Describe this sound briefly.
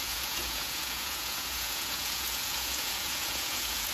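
Marinated chicken pieces sizzling steadily in a stainless steel frying pan, cooked through.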